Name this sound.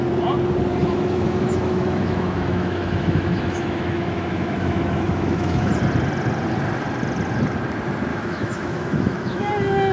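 wind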